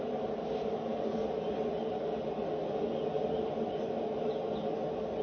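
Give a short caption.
A steady whirring mechanical drone, like a running blower or fan, with a few faint clicks of steel tools being set in place.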